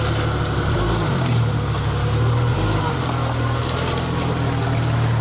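Off-road 4x4 vehicle engine running steadily at low revs.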